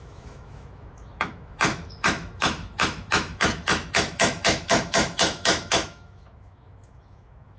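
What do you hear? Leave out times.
A mallet hammering a seal driver to drive a new rear axle seal into a Toyota Tacoma's rear axle housing.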